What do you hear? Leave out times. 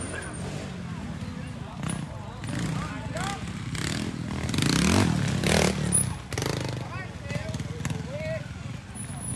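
Trials motorcycle engines idling and being blipped in short revs as riders climb log steps.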